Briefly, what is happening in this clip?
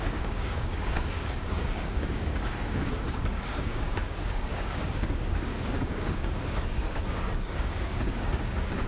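Loaded coal hopper cars rolling past at steady speed: a continuous heavy rumble of steel wheels on rail, with clicking as the wheels cross rail joints.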